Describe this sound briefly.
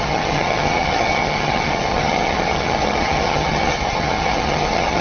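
Electric sander running continuously on the bilge surface: a steady motor whine over a constant low hum, with no let-up.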